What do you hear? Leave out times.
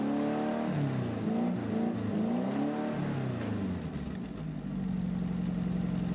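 Citroën Axel 1.3-litre air-cooled carburetted flat-four engine idling steadily.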